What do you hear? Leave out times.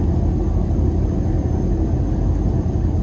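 A steady low rumble of background noise, with a few faint ticks.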